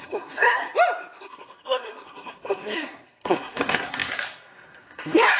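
A quick series of short, squeaky vocal sounds that rise and fall in pitch, then a metallic clatter with a high ring a little past halfway.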